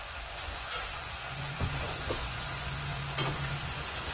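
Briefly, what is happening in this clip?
A spatula clicking against a frying pan now and then, about six sharp taps, as food is turned and stirred in the pan.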